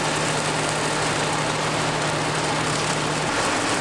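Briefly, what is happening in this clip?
John Deere 5075E tractor's diesel engine running steadily while it pulls and powers a 12-foot E12 batwing rotary cutter through grass and brush.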